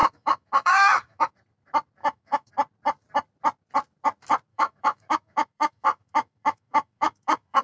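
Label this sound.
chicken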